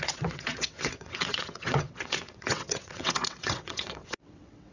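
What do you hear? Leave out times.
Hands squeezing, stretching and pressing thick slime, which gives off dense, irregular sticky crackles and small pops. There are brief quieter gaps where one batch of slime gives way to the next.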